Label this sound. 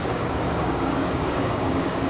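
train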